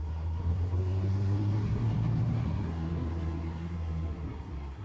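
A car engine running, its pitch rising over the first two or three seconds and then easing back.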